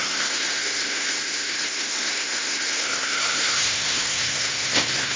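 Butter with onions and bell peppers sauteing in a hot stainless steel pot: a steady, even sizzle, with one faint tick near the end.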